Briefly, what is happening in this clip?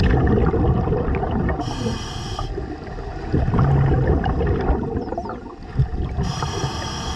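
Scuba diver breathing through a regulator underwater.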